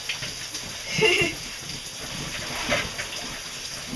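Cave stream water running steadily in the passage, with a person's voice heard briefly about a second in.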